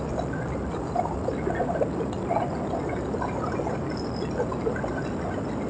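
Muffled wind and road noise on the microphone of a moving vehicle: a steady low rush with small, irregular blips through it.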